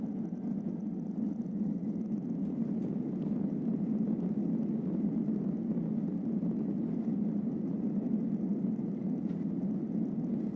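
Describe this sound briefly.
Steady low rumble of a jet airliner's engines and rolling, heard from inside the passenger cabin as the plane moves along a wet runway.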